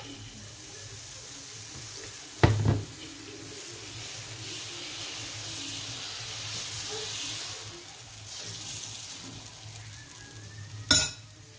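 Dosa batter sizzling on a hot nonstick pan while a ladle spreads it in circles, a steady hiss. Two sharp knocks stand out, one about two and a half seconds in and one near the end.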